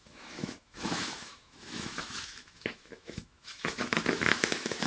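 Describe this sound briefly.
Aegismax ultralight down sleeping bag being crammed by hand into its stuff sack.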